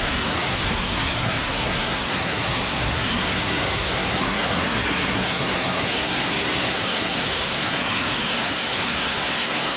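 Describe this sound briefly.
Waterfall cascading over rock ledges.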